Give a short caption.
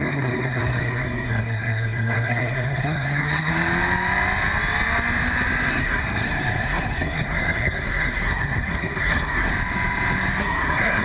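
2004 Yamaha YZF-R1's inline-four engine at racing speed, its revs repeatedly climbing under acceleration and dropping back on braking for corners.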